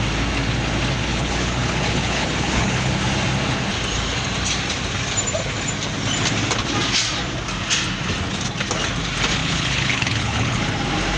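Inside a moving vehicle's cab: a steady low rumble of engine and road noise, with a few sharp clicks around the middle.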